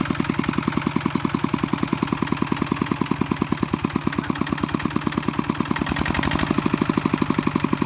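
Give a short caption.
Kubota walk-behind tractor's single-cylinder diesel engine running steadily with a fast, even chugging beat.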